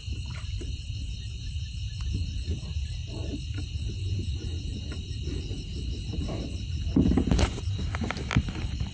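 Steady chorus of night crickets and other insects, a continuous high pulsing trill. A few sharp knocks cut through about seven seconds in, with one more a second later.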